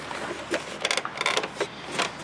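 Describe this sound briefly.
Screwdriver prying and scraping at the plastic case of a computer battery-backup (UPS) unit, with irregular clicks, knocks and rattles as the case is forced and the unit is handled.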